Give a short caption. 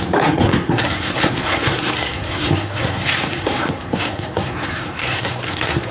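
Plastic courier mailer bag crinkling and tearing as it is cut and pulled open by hand, with many sharp crackles and rustles throughout.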